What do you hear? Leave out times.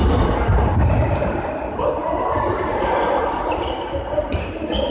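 Badminton rally in a large echoing hall: sharp racket hits on the shuttlecock and players' feet on the court, over a background of voices.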